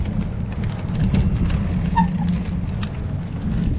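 Wind buffeting the microphone on a moving bicycle: a dense low rumble, with small clicks and rattles throughout and a short high chirp about two seconds in.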